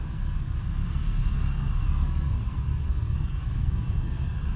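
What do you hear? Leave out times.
Motorcycle engine running under way, with a heavy low rumble of wind buffeting the action-camera microphone.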